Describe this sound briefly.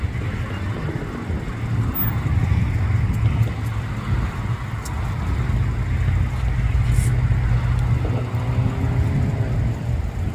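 Boeing 747 jet engines heard from a distance as the airliner lands.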